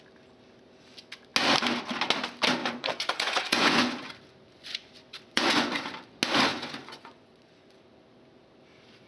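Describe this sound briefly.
Irregular knocks and rattling impacts on a CRT monitor's cabinet, about a dozen strikes, several coming in quick clusters.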